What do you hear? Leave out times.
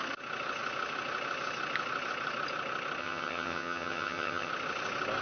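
Old Land Rover's engine running as it drives slowly along a sandy track, heard from inside the vehicle.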